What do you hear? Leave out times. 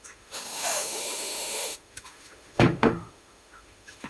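Aerosol brake cleaner sprayed onto brake pads in a plastic tub.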